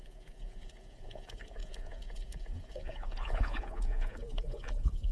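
Water swirling and air bubbles gurgling, heard through an underwater camera housing: a low rumble with scattered clicks that grows louder and more bubbly from about two and a half seconds in.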